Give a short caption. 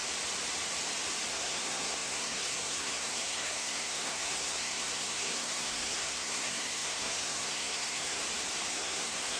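Waterfall rushing down a steep rock face, a steady noise.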